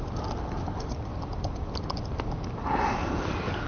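Laptop keyboard being typed on: a run of quick, light key clicks. A brief soft rushing noise comes about three seconds in.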